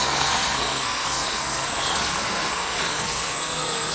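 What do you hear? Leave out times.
Outdoor natural ambience: many short, high chirps repeating irregularly over a steady hiss, with a faint low hum underneath.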